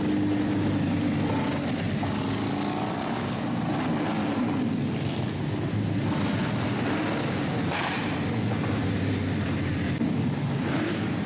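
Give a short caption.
Several small motorcycles racing close together around a tight indoor course, their engines revving up and easing off through the turns, with the pitch of the overlapping engines rising and falling.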